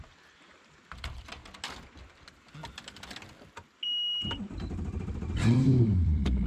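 A short high beep, then a boat's outboard motor starts about four seconds in, revs up briefly and settles into a steady idle. Scattered clicks and knocks of gear being handled come before it.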